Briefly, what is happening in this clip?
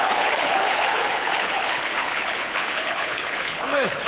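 Congregation applauding, the clapping slowly dying away.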